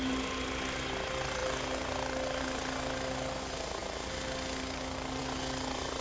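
Turbine helicopter running on the ground with its rotor turning: a steady engine whine over a fast, even rotor chop.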